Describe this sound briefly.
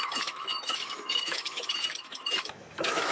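Rebuilt forty-year-old Ideal electric anchor windlass hauling in anchor chain.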